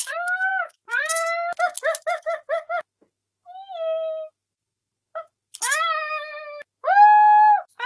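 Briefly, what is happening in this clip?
Talking Scrat toy sounding its recorded squeals and chatter: a string of high, wavering cries broken by silent gaps.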